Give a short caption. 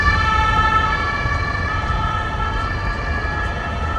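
An emergency-vehicle siren sounding throughout, its tone stepping back and forth between pitches, over low city street rumble.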